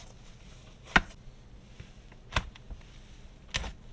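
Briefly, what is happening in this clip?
Hands stretching and pressing an icy slime with a little wet residue, making irregular sharp crackles and pops.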